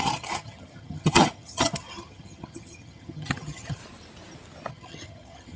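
A few separate knocks and scrapes of digging in earth: a hoe blade chopping into the soil, then hands scratching at the dirt.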